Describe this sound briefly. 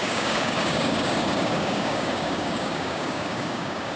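Rushing noise of wind and choppy sea water around a kayak, with wind buffeting the microphone, swelling and easing in loudness a few times.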